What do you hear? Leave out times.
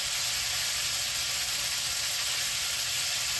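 Drumstick pieces frying in hot vegetable ghee in a pan, a steady even sizzle.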